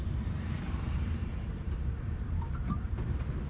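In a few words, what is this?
vehicle horn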